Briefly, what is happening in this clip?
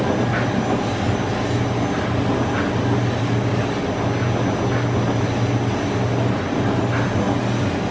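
Takamax X 10i CNC lathe running: a steady low machine hum.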